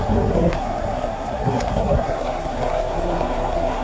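Microphone handling noise: a steady, muffled rumble and rustle of clothing rubbing against a camera held up against someone's body, with wind on the microphone and a few faint clicks.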